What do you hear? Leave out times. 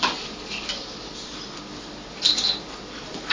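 Mikado fabric being handled and marked on a table: faint rustling with a few short, sharp sounds.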